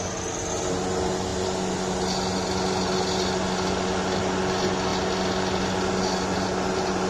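Ningbo Singfun electric space heater running: a steady hum over an even hiss.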